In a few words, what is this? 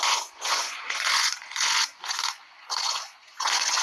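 snow crunching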